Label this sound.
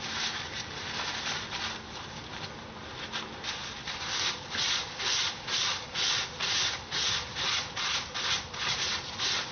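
cloth rubbing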